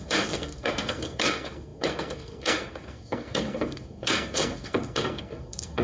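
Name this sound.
hand tools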